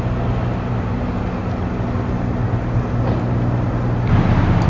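A steady low mechanical drone made of several held tones, over even outdoor background noise; it grows louder and fuller about four seconds in.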